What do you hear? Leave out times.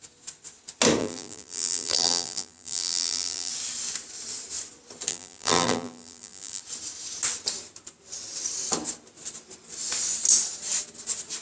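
Irregular clicks and knocks of chrome plumbing fittings being handled and fitted by hand at a wall-mounted bidet valve.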